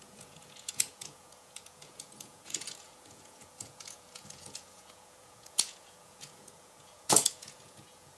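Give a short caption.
Plastic K'nex rods and connectors clicking and snapping together as they are handled and fitted, in irregular clicks with soft handling rustles between them; a few snaps stand out louder.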